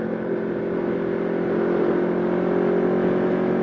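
Kawasaki Ninja 650R parallel-twin engine running at road speed in the rain, with a steady hiss of wind and wet-road spray. Engine and hiss grow slowly louder as the bike picks up speed.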